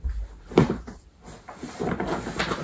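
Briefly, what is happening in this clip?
Things being handled in a small room.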